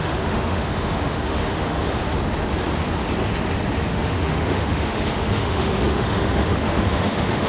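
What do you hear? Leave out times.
Freight cars of a Canadian National train rolling past on the rails: a steady noise of wheels on track with faint repeated clicks.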